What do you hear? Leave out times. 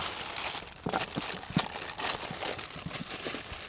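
Disposable plastic gloves crinkling as dragon fruit is handled and sliced with a knife.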